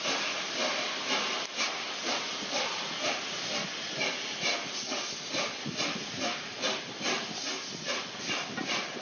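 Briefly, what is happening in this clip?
Steam locomotive 60163 Tornado, a three-cylinder Peppercorn A1 Pacific, pulling its train away under power: a steady rhythm of exhaust beats with steam hissing.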